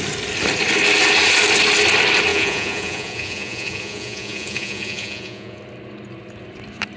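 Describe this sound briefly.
American Standard Allbrook urinal flushing through its manual flush valve. A click comes first.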